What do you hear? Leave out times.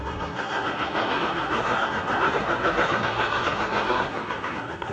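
Narrow-gauge steam locomotive (Visp–Zermatt HG 2/3 No. 6) working a train.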